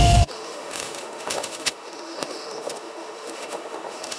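A loud rush of noise that cuts off abruptly about half a second in, then a quiet outdoor background of faint, high chirping with scattered soft ticks and a low steady hum.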